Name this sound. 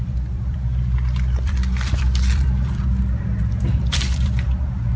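leaves rustling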